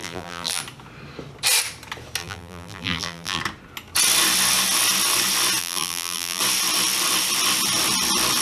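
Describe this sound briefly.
Cordless drill with a socket spinning bolts into a rear differential housing, in several long steady runs with pauses between.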